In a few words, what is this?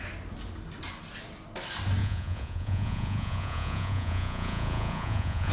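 motorcycle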